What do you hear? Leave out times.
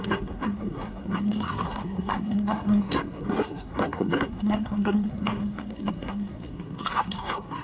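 Dry grey clay chunks being bitten and chewed: a continuous, irregular run of sharp crunches and crackles, with denser clusters of crunching at several points.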